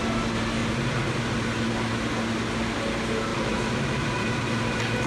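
New York City subway train humming steadily at the platform, with a faint clank near the end.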